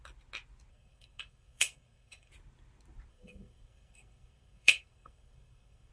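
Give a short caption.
Small plastic accessory pieces clicking and ticking as they are handled and pushed together, peg into hole.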